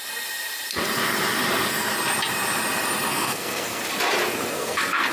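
Cast-iron LPG stove burner being lit: a faint hiss of gas, then it catches about half a second in and runs with a steady rushing flame noise. A few metal knocks follow as a large iron kadai is set on the stove frame.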